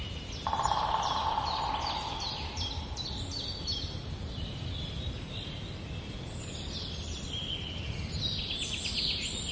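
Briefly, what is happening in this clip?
Small birds chirping and twittering in quick repeated trills, faint, over a low steady background hum.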